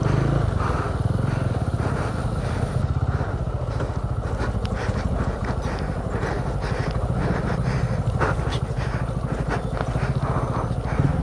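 Motorcycle engine running steadily as the bike rides a rough dirt trail, with scattered knocks and rattles from the bike over the ground.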